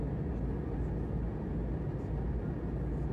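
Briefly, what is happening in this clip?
Steady cabin noise inside an Airbus A320 in flight: engine and rushing air blend into a constant low rumble that does not change.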